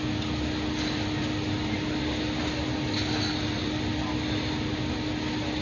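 Steady mechanical hum with a constant low tone, over an even background of street noise.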